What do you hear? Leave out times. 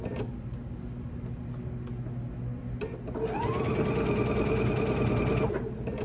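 Electric sewing machine stitching a seam through fabric squares in two runs.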